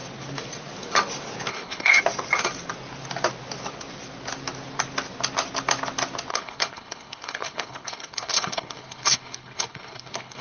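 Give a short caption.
Hard plastic parts of a Swivel Sweeper clicking, tapping and rattling as they are handled, with a few sharper snaps among the irregular clicks.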